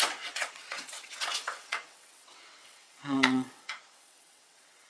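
Foil MRE sauce pouch being squeezed out, a quick run of crinkles and wet squelches over about two seconds as applesauce is pressed onto a tray. A brief hummed 'mm' from a man's voice past the middle, and a single click just after it.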